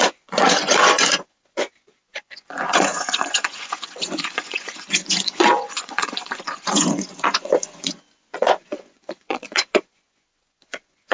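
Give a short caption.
Peeled green papaya being rinsed and handled at a kitchen sink.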